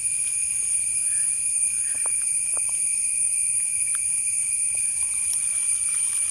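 Steady high-pitched drone of insects at two unchanging pitches, with a low rumble underneath and a few faint ticks.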